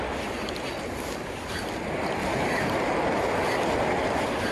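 Small sea waves washing against the shore, a steady rushing that swells and eases slowly.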